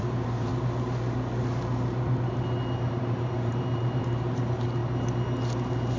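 A steady low hum, with light rustling of paper towels wiping spilled coffee off a counter and a few short clicks as a paper coffee cup and stir stick are handled, the clicks mostly in the second half.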